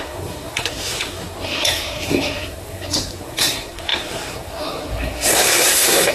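Close-miked eating sounds over a bowl of seafood gumbo: scattered sharp clicks and smacks, then a louder slurp lasting about a second near the end.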